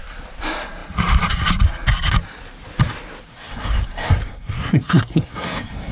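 A man breathing hard as he crawls on hands and knees through a low sandy rock crawl space, with the scuffing and scraping of his hands, knees and the hand-held camera on the ground and an occasional grunt.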